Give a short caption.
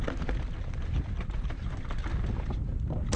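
Mountain bike descending a rough downhill trail, heard from a helmet camera.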